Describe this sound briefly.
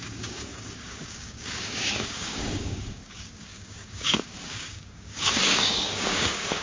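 Jacket fabric rustling and brushing close to a chest-mounted microphone as the arms and hands move, in a few short bouts.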